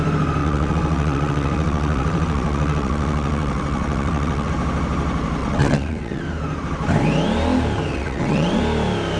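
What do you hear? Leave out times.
Honda Africa Twin CRF1100's 1084 cc parallel-twin engine on its standard exhaust: it starts, idles steadily, is revved in a series of about six rising and falling blips.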